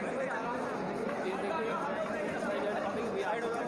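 Many voices talking and calling out over one another in a packed crowd in a hall, loud and close to the microphone, with a momentary cut-out at the very start.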